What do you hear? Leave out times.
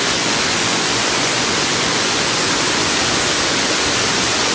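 Water pouring from the perforated arms of a pipe-type liquid distributor as many thin streams splashing onto steel grating: a steady, even hiss.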